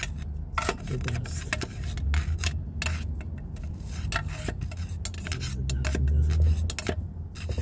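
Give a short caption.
A metal tool scraping and tapping inside a gearbox bell housing, in many short irregular scrapes and clinks, as caked clutch lining dust is cleaned out around the release fork.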